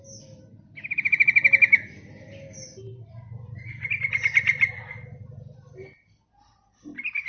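Yellow-vented bulbul (trucukan) calling: three bursts of rapid bubbling notes, each about a second long, about a second in, about four seconds in and near the end, with short high squeaky notes between. It is a female's call, used as a lure to draw males. A low background hum runs underneath and stops about six seconds in.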